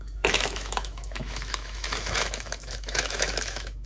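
Paper packaging crinkling and rustling as items are handled and pulled out of a box. It starts about half a second in and breaks off briefly near the end.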